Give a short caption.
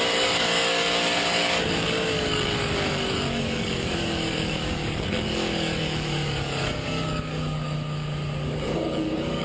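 Chevrolet Monza race car's V8, heard from inside the cockpit. It runs at high revs.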